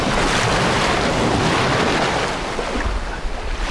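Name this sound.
sea waves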